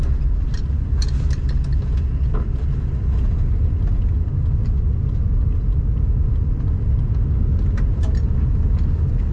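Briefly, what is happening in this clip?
Volkswagen Kombi driving, its engine and road noise a steady low rumble heard from inside the cab, with a few faint clicks.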